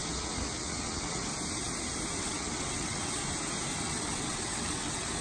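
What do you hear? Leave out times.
Water pouring over a low concrete mill-dam spillway.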